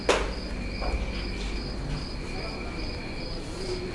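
Insects chirping in a steady, pulsing, high-pitched trill, with a single sharp click shortly after the start.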